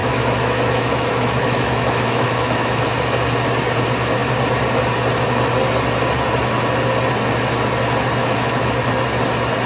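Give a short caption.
Turret lathe running steadily.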